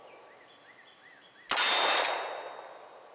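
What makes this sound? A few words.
revolver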